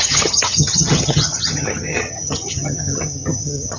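Outdoor field sound: a steady high chirring of insects, with faint men's voices talking in the second half and scattered knocks and low bumps from the plastic pots being handled and emptied.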